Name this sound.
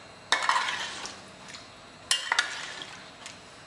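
spatula and pot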